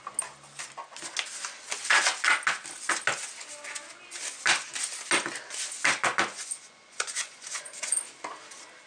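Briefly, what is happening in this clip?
Hinged metal binder rings clicking and card calendar pages rustling and tapping as the sheets are threaded onto the rings.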